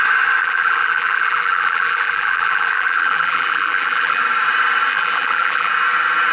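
Hydraulic pump of a 1/15-scale RC Hitachi ZX135 excavator running with a steady whine while the arm is worked.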